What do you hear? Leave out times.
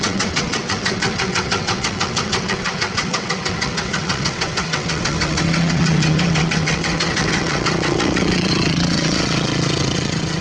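Heavy diesel engines of Komatsu PC200 excavators running under load.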